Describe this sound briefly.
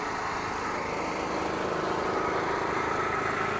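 Steady rumble of a moving vehicle, with a faint held tone that drifts slightly in pitch.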